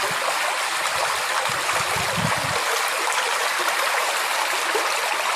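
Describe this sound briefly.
Shallow brook babbling over stones: a steady rush of running water.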